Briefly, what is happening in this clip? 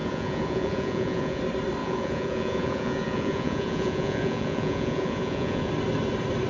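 Steady rushing noise of the burner under a large street-vendor wok.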